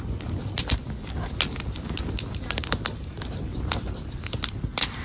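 Wood campfire of split logs crackling, with sharp irregular pops, the loudest about a half and one and a half seconds in, over a steady low rumble.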